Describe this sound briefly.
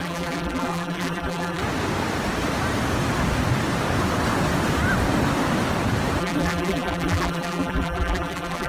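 Ocean surf breaking and foam washing through the shallows: a steady rushing noise that swells and eases a little from wave to wave.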